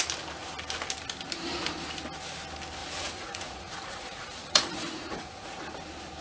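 Soft rustling of fabric and a few light clicks as hands handle a doll's costume coat and clothes, with two sharper clicks, one near half a second in and one about four and a half seconds in.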